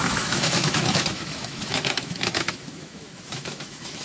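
Miniature railway train running, heard from the passenger cars: a dense rattle and clicking of wheels on the track. It thins to a few separate clicks about two seconds in, then grows quieter.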